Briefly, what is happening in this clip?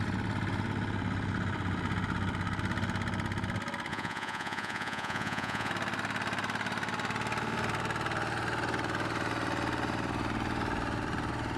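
Single-cylinder diesel engine of a two-wheel walking tractor (power tiller) running steadily while it pulls a loaded rice trailer through mud.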